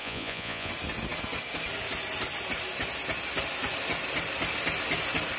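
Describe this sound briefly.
Diesel-powered band saw running, its blade cutting lengthwise through a log with a steady high hiss over the engine's even, rapid beat.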